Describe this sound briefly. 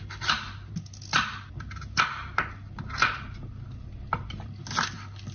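Kitchen knife cutting through a tomato and spring onions onto a wooden cutting board.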